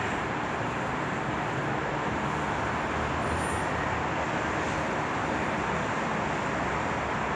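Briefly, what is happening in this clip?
Steady rumble and hiss of a passenger train standing at a platform, mixed with road traffic noise.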